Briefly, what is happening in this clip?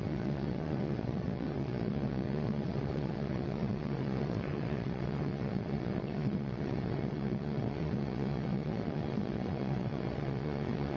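Steady drone of a MAN TGA 26.430 lorry's diesel engine at motorway cruising speed, mixed with tyre and road noise, as heard from the cab.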